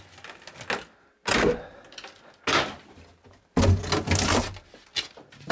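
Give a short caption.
Old drywall being broken and torn off closet wall framing. Scattered sharp knocks come first.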